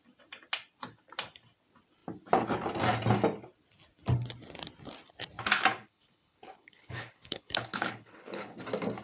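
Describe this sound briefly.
Scattered clicks, clinks and knocks of skateboard hardware being handled: metal trucks set down over the mounting bolts on the deck and nuts fitted by hand.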